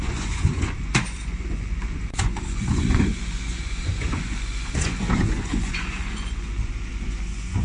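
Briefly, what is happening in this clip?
Dennis Elite 6 refuse truck's diesel engine running, its revs stepping up and down as the Terberg OmniDEL lift raises and tips wheelie bins, with repeated bangs and clatter of the bins and rubbish.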